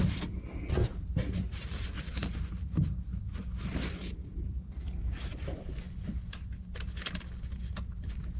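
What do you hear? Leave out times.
Wrench and metal fittings clinking and scraping as the AC compressor's refrigerant lines are fitted and their bolts tightened: irregular clicks and knocks with a few sharper clanks.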